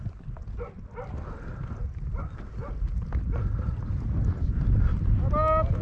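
Horses moving at a walk across dry ground, their hoofbeats a low, uneven thudding that grows louder through the second half. Near the end comes one short high call whose pitch falls.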